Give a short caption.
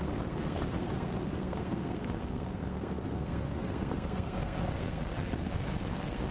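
DJI Phantom quadcopter's four motors and propellers running in flight, heard close up from the camera mounted on the drone: a loud, steady buzzing drone whose pitch drifts slightly up and down.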